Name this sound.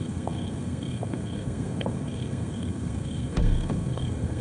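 cricket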